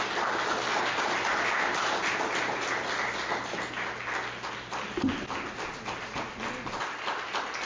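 Audience applause from a small room full of people, starting abruptly and slowly thinning and fading away near the end, with a single brief thump just after the middle.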